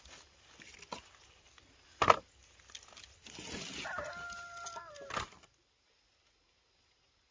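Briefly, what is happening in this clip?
Dry wooden sticks knocking together as they are piled into a woven bamboo basket.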